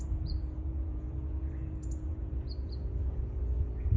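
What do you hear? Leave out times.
Small birds chirping: many short, high-pitched chirps repeating.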